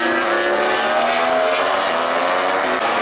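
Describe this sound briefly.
MotoGP racing motorcycles' four-cylinder engines at high revs, one after another braking into a slow corner and accelerating out of it. The revs drop through the downshifts.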